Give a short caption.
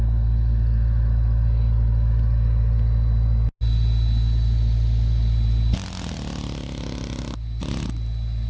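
Pneumatic air chisel (air hammer) hammering steadily as it chips wood from tree roots.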